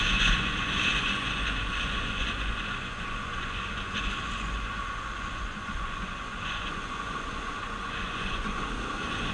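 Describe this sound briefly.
Sport motorcycle engine running under way, with road and wind noise, as heard by an onboard camera.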